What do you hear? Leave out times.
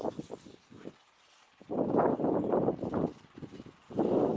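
Footsteps crunching on packed snow over a steady outdoor hiss.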